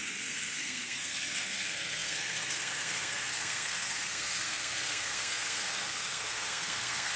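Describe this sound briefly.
Model trains running on a home layout.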